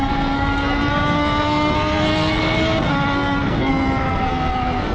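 Triumph Daytona 675's three-cylinder engine through a loud aftermarket sport exhaust, pulling under load on the move, with wind rush. Its pitch climbs steadily for about three seconds, drops suddenly at a gear change, then holds and eases lower near the end.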